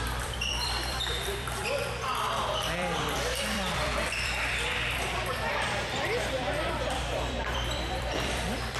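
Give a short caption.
Celluloid-style plastic table tennis balls clicking off paddles and tables in irregular rallies, several at once, over a steady low hum.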